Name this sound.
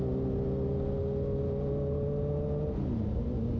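motorcycle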